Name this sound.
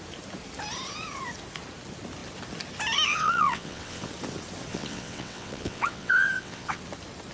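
kitten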